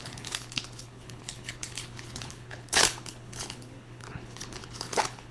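Plastic wrapper of a baseball card pack being peeled and torn open by hand: faint crinkling throughout, with a louder rustle about two and a half seconds in.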